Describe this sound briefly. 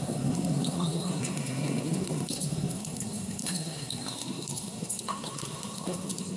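Designed ambient background sound.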